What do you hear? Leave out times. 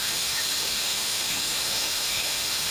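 J-LD Tool cordless impact wrench hammering continuously in reverse at full power on a bolt tightened to 700 Nm, failing to break it loose.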